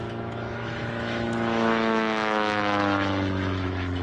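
Propeller airplane flying past with its engine droning. It is loudest about one and a half seconds in, and the pitch falls steadily as it passes and moves away.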